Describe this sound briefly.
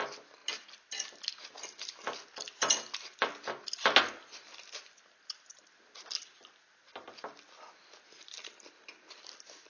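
Close-up chewing of Olivier salad, with a metal fork clicking and scraping on the plate between mouthfuls in an irregular run of short clicks.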